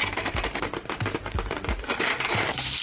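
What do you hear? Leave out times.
Hands opening a plastic-and-cardboard blister pack of mechanical pencils: a run of crinkling and crackling clicks.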